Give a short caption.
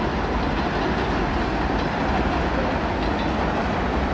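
A 7 subway train running on the elevated steel viaduct.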